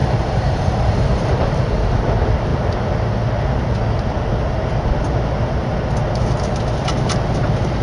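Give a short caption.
Keihin-Tohoku Line commuter train heard from inside the carriage: a steady rumble of running noise as it pulls into the station platform.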